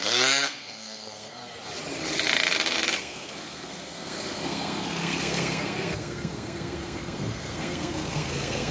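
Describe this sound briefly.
A tuned Yamaha RX-King's two-stroke single-cylinder engine revving up and down on a test ride, among passing road traffic.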